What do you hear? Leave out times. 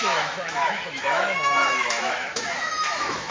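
Wrestlers' bodies slamming onto the canvas of a wrestling ring.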